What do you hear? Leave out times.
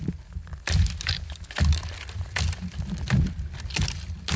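Footsteps on dry forest ground: an irregular series of sharp cracks and thuds, as of twigs snapping underfoot, over a steady low rumble on the microphone.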